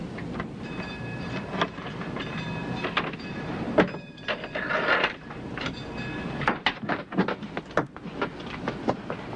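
A brass door chain slid along its track and unhooked with a sharp metallic clink, followed by a door opening and a run of clicks and knocks, over a steady background rumble.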